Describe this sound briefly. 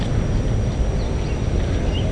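Bicycle ride: a steady low rumble of wind on the microphone and tyres on pavement, with a few faint, short high chirps scattered through it.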